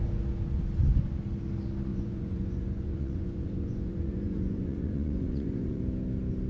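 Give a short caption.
Steady engine drone.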